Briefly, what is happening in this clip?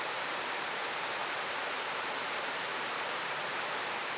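Shallow river water running over stones and a riffle in a steady rush.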